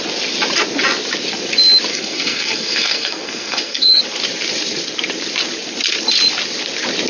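Baitcasting reel being wound in steadily over the low steady rumble of the boat and sea, with scattered light clicks, a sharp knock about six seconds in, and a few brief high-pitched tones.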